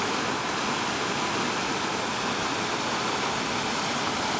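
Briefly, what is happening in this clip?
Steady rushing of water from a waterfall and rocky stream.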